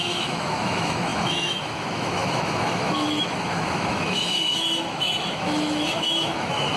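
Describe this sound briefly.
Slow, dense road traffic of motorcycles, cars and SUVs passing close by, engines running.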